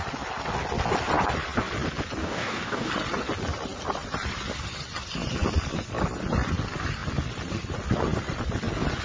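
Wind buffeting a microphone carried by a skier going downhill, mixed with the hiss and scrape of skis sliding over snow.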